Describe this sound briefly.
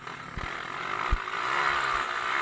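Dirt bike engine heard close up, revving hard and easing off again and again as the bike accelerates down straights and slows into turns, with a few sharp clicks along the way.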